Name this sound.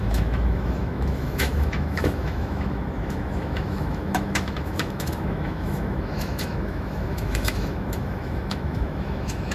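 pipe handling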